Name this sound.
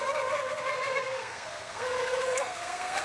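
RC boat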